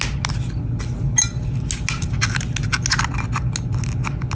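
Irregular small sharp clicks and scrapes of plastic: chrome side caps being slid and pressed onto a Mercedes smart key fob shell by hand, with a few louder snaps in the first couple of seconds.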